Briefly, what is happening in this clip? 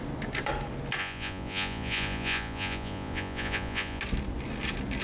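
Small metal clicks and taps of a screwdriver working the screws of a laptop's copper CPU heatsink and of the heatsink being handled on the motherboard.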